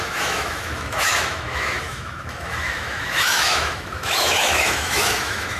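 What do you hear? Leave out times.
Traxxas Rustler VXL radio-controlled truck's brushless electric motor whining in repeated bursts as it accelerates and lets off, with tyres scrubbing on a hard tile floor.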